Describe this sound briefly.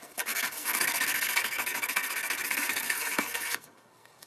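3D-printed steel-bronze branding-iron head rubbed back and forth by hand on flat sandpaper, about 240 grit, to smooth its rough face.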